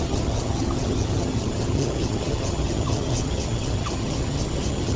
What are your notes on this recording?
In the woods, Sound of the Birds, Old-growth forest, Cicada sound, Zoom H2n MS+XY